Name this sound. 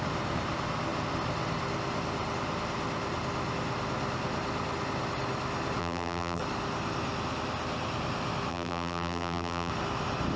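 truck engine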